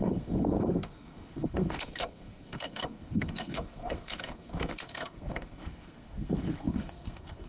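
Irregular sharp metallic clicks and clinks of a hydraulic bottle jack and steel parts being handled at a tractor frame joint, used here to press out a stuck pivot bushing. Duller low knocks come near the start and again near the end.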